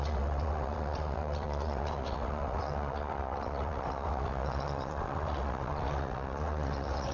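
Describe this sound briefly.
Steady low rumble with an even hiss, and scattered faint short high chirps.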